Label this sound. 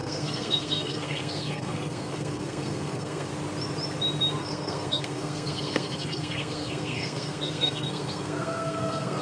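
songbird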